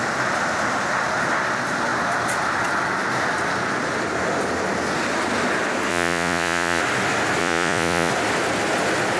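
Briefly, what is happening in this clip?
New Kamdhenu maize sheller running under load, shelling corn cobs fed in by its conveyor, with kernels pouring from the outlet: a loud, steady, dense rush of mechanical noise.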